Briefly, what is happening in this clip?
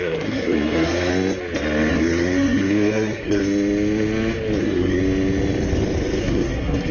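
Motorcycle engine under way, heard from the rider's seat with wind rush on the microphone.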